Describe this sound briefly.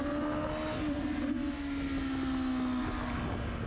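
Sport motorcycle engine at speed, heard close to its exhaust silencer.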